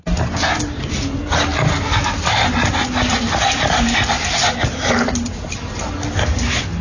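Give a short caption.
Pug panting and giving short whines.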